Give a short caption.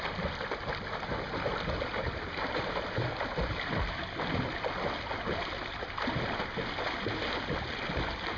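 Pool water splashing and lapping as a swimmer swims front crawl, arm strokes and kicks making a steady run of small splashes.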